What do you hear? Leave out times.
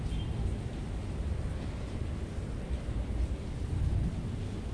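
Heavy rain falling steadily, a dense hiss with an uneven low rumble underneath.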